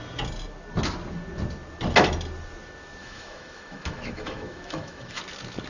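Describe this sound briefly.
Handling noises at a snack vending machine: scattered knocks and rustles.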